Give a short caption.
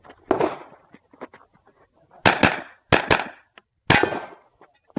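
Carbine shots fired in quick pairs, about ten pairs with short pauses between strings.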